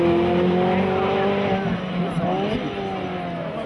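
Ferrari F430's V8 engine at high revs as the race car passes and pulls away uphill. It is loudest at the start and fades, with the pitch wavering up and down around the middle.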